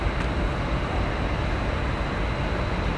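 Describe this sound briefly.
Steady factory ambience: a dense, even machinery rumble, strongest in the low end, with a faint high whine held throughout and a few light clicks.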